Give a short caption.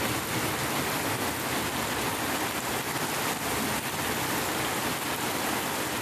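Heavy tropical rain pouring onto a wet, flooded road, a steady hiss, with the low hum of passing motor scooters at times.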